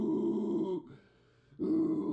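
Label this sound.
man's groan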